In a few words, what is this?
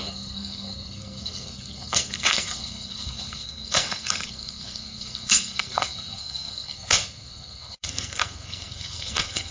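hoe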